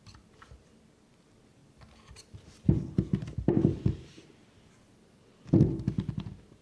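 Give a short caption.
Close handling sounds of wicking a rebuildable vape atomizer: cotton rustling as it is pulled and tucked, with scattered light clicks and ticks of small metal parts.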